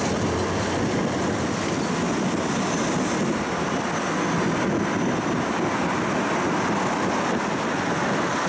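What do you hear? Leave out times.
Siemens Combino tram running on its tracks, heard from inside the car: a steady rumble of wheels on rail.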